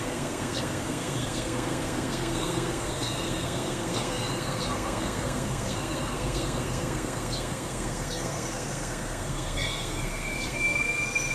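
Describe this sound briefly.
Steady low background hum with scattered faint, short high-pitched chirps throughout.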